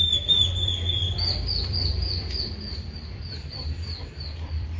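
Boxer dog whining: one long high whine, then a run of short high squeaks about three a second, over a low rumble.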